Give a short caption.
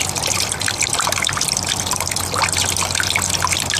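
Water trickling and dripping steadily from a garden fountain into its basin.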